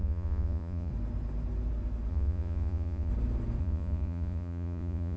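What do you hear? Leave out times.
DB class 642 Desiro diesel railcar's underfloor diesel engine idling steadily, heard from inside the passenger compartment.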